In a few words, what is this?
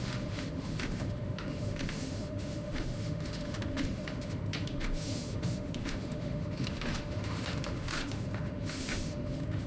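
clicks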